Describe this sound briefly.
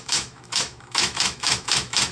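Smith-Corona Electra 120 electric typewriter being typed on, its keys and typebars striking in irregular bursts over the steady hum of its motor.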